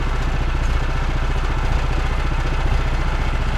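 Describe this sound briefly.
Gasoline engine of a Woodland Mills portable bandsaw mill running at high speed.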